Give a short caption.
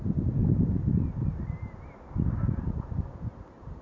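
Longboard's urethane wheels rolling on rough asphalt, a steady noise growing louder as the board approaches.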